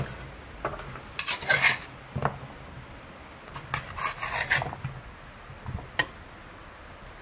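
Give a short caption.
Handfuls of chopped vegetables being dropped into an earthenware clay cooking pot: about a dozen short bursts of clattering and knocking, with pauses between them.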